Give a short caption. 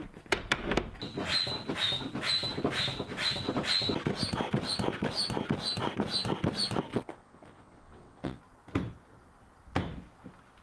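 Foot-operated bellows pump inflating an inflatable boat through its hose.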